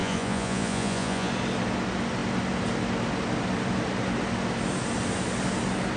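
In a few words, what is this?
grinding wheel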